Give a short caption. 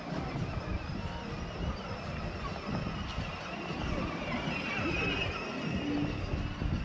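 Outdoor ambience of a busy pedestrian promenade heard while walking: a continuous uneven low rumble with scattered voices of passers-by.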